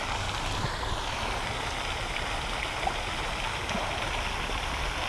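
Steady splashing hiss of a spray fountain in a pond, unbroken and even.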